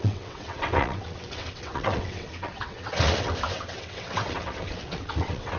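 Young piglets grunting in short, irregular bursts, with a louder, noisier burst about three seconds in.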